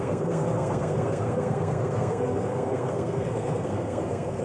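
Onion-peeling machine running steadily, with its motor humming and water and peeled skins gushing from its outlet chute and splashing onto the floor.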